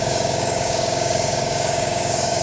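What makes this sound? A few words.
spray gun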